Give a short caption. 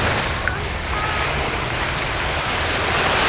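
Small lake waves breaking and washing up on a sandy shore.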